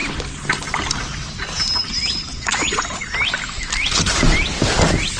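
Kayak paddling: the paddle dipping and swishing through the water, with louder knocks against the plastic kayak in the last couple of seconds. Birds chirp in the background throughout.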